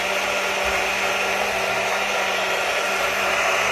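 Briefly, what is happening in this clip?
TTLIFE battery-powered portable blender running steadily, its small motor and stainless steel blades whirring through a pink drink in the glass cup.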